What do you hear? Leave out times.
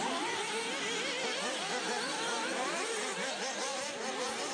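Several radio-controlled off-road buggies racing, their small high-revving engines whining and rising and falling in pitch as they accelerate and slow over the jumps.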